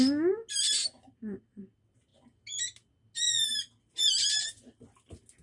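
Baby bird giving short, shrill chirps, four or five separate calls a second or so apart, as it is being hand-fed: the calls of a hungry nestling.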